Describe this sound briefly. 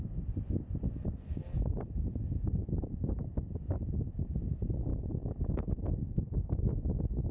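Wind buffeting an action camera's microphone: a loud, gusting low rumble with many small crackles and knocks through it.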